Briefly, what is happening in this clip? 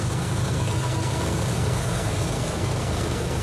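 GE diesel freight locomotives working up a grade as they pass, with a heavy low engine rumble.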